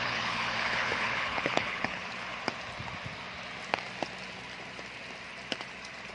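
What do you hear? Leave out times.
Falling wet snow and sleet pattering, with many sharp ticks of pellets striking close by. A tow truck drives past on the wet, slushy road.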